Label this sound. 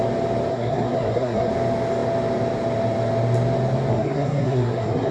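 ventilation fan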